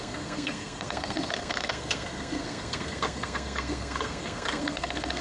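Small metallic clicks and ticks of a 4mm Allen key working the headset top cap bolt, which threads into the compression nut in the steerer tube. The clicks come in a few short clusters.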